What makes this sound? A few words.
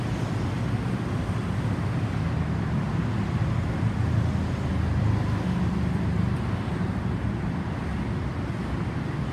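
jet airliner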